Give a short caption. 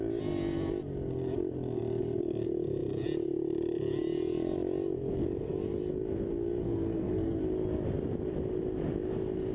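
Motocross bike engine heard from a helmet-mounted camera, revving up and falling back again and again as the rider accelerates and backs off around a dirt track. Short knocks and clatter sound through it.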